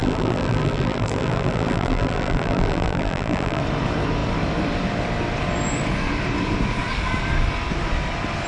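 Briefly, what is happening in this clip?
Residential street ambience: a steady low rumble of engines and traffic.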